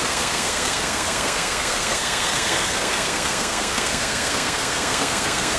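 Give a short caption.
Steady rain falling, an even hiss with no words over it.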